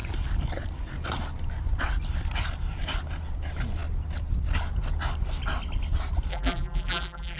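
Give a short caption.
Staffordshire bull terrier whining and whimpering in many short, irregular bursts.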